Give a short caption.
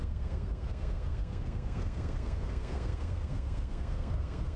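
Strong wind rumbling on the microphone over breaking surf and rough water.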